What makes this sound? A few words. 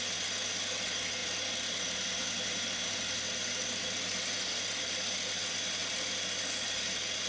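milling machine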